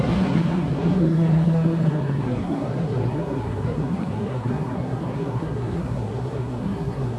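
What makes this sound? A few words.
traffic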